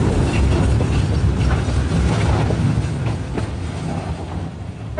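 Freight train wagons rolling past at very close range, a heavy rumble of steel wheels on the rails with scattered clacks, slowly growing quieter. Right at the end a train horn starts to sound.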